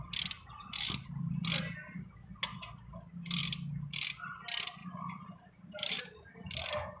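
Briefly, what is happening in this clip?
Ratchet wrench clicking through short strokes in bunches with brief pauses, as bolts on the top of the cylinder head are turned.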